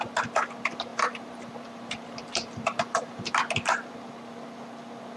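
Typing on a computer keyboard: a quick, irregular run of key clicks that stops about three and a half seconds in.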